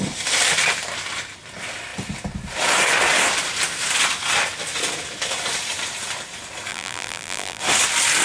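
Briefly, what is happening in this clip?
Clear PVC plastic dress rustling and crinkling in a few short bursts as the wearer moves, with quiet stretches between.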